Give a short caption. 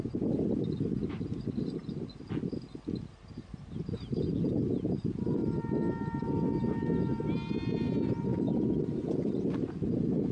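Passenger express hauled by a WAP-4 electric locomotive passing close by.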